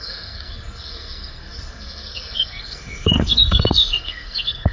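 Small birds chirping and twittering in short high notes. A quick run of close, sharp clicks comes about three seconds in, and a couple more near the end.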